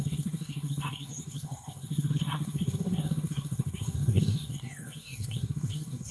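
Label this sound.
vehicle engine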